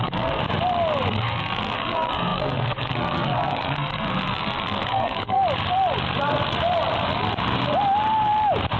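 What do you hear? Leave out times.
Demolition derby cars' engines running and revving under a steady wash of crowd voices and shouts. The sound is loud throughout, with two brief dropouts in the recording.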